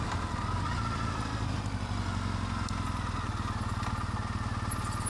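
Triumph Bonneville T100's parallel-twin engine running steadily under the rider, a low even rumble.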